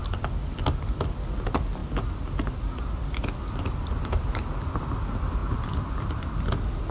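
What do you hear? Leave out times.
American Cocker Spaniel gnawing a toy bone: faint, irregular clicks of teeth on the bone.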